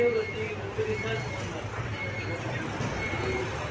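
Indistinct voices over a steady background noise.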